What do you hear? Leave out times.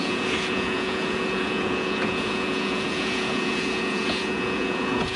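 Portable wet/dry shop vacuum running steadily with a high whine, sucking up aluminum drilling chips.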